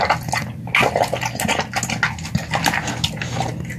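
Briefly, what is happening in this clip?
Dog eating wet food, chicken and brown rice in bone broth, from a plastic tub.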